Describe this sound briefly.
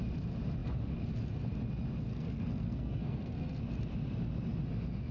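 Cabin noise of a Tokaido Shinkansen bullet train running at speed.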